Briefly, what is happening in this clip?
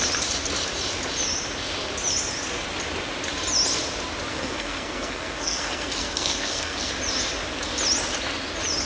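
Outdoor forest ambience.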